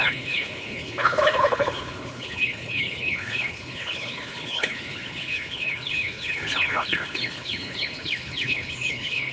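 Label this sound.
wild turkey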